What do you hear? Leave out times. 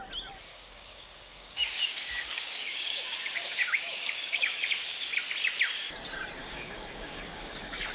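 Wild bird calls in a spliced sequence of nature recordings: short sharp chirps and quick sweeping notes.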